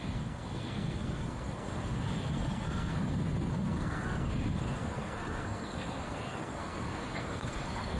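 A putter striking a golf ball once near the end: a single sharp click. Under it, a steady low rumble of wind on the microphone.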